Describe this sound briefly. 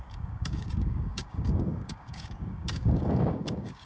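Wind rumbling unevenly on the microphone, with scattered sharp clicks through it.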